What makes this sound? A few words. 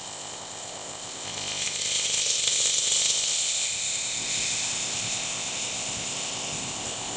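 cicada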